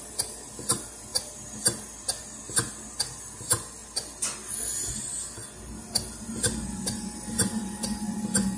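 PM Research No. 4 vertical live steam engine running slowly on low steam pressure, about 4 psi, making a light, regular click about twice a second.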